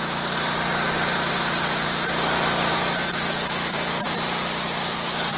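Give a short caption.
Wood-Mizer LT15 Go sawmill's gas engine idling.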